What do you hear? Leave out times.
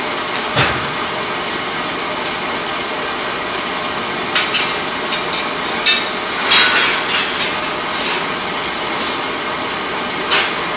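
Steady loud machinery din of a pipe-coating line, broken by about a dozen sharp metal clanks and bangs at irregular intervals.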